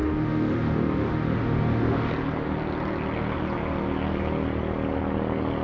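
Steady droning hum of many held low tones under a hiss, unchanging throughout.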